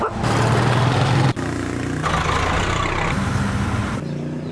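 City street traffic: motor vehicle engines running steadily with road noise. The sound changes abruptly several times.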